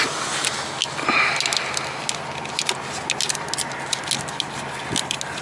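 A nylon zip tie being fed through and pulled tight around a bundle of wires: a scattering of sharp little plastic clicks, irregular and in quick clusters.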